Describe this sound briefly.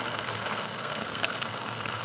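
Water boiling in a pot with instant noodles and greens.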